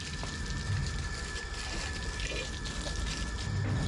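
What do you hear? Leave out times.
Water jetting from a garden hose onto a motorcycle and the wet concrete under it: a steady spraying hiss with spatter.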